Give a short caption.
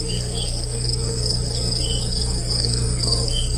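A steady chorus of crickets, a shrill high trill pulsing without a break, with short high chirps scattered through it. A constant low hum runs underneath.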